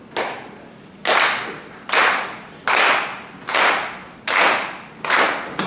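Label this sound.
crowd clapping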